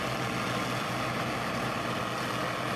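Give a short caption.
Tractor engines running steadily under load with a tractor-drawn forage harvester picking up grass for silage.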